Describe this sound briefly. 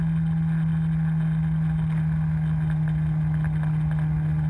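Suzuki sport bike's engine running at motorway speed under a low rush of wind.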